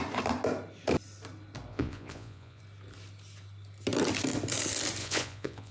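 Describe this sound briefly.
A plastic food tub being handled and pushed into a refrigerator's freezer compartment: a few clicks and crinkles of plastic.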